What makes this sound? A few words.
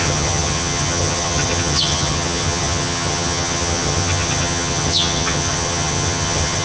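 dove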